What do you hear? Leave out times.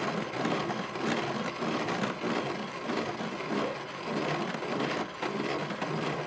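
Drill press bit cutting into steel: the machine runs on with a steady whine under a continuous, rapid grinding chatter of the bit in the metal.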